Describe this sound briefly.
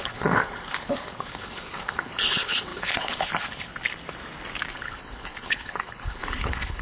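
Yoked pair of water buffalo walking on a muddy track, their hooves and the footsteps following them clicking and squelching in the mud.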